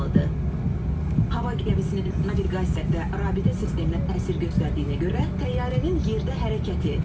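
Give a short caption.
Steady low hum inside the cabin of a parked Airbus A340-500, with people's voices talking over it throughout.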